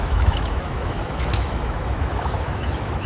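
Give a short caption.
Shallow river current flowing steadily, an even rush of water with a low rumble underneath and a few faint clicks.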